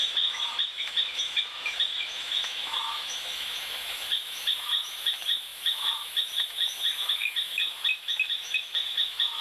Sambava, Madagaskar - one froggy night @ Marojejy NP
Marojejy NP is a beautifull parc with friendly guides who know a lot. More than 60 species of frog, several endemic.